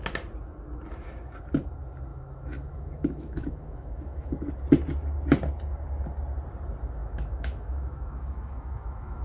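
Scattered plastic clicks and knocks, about seven in all and loudest around the middle, as a plug-in smart plug is handled and pushed into a wall power point, over a steady low hum.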